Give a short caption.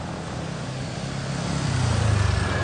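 A motor vehicle passing close by.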